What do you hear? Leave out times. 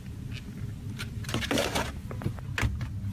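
Handling noise in a car cabin: a brief rustle and a couple of sharp clicks over a low steady hum.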